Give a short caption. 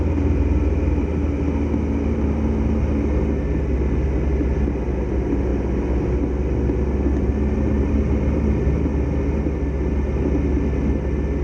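Triumph Tiger Explorer XRx motorcycle's three-cylinder engine running while riding, with a steady low wind rumble on the microphone.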